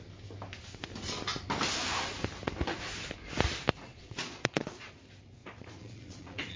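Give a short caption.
Kitchen handling noises: scattered knocks and clicks.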